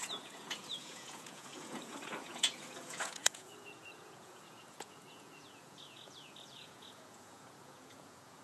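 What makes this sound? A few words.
chirps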